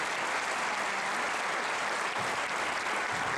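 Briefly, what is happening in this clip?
Audience applauding, a steady, loud clapping from a large crowd.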